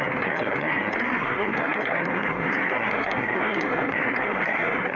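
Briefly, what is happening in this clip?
Mountain bike rolling along a paved road, heard through a handlebar-mounted camera: a steady rush of wind on the microphone and knobby-tyre noise, with many small sharp clicks and rattles.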